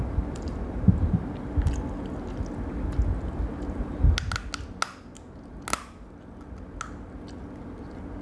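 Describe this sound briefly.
Mouth chewing.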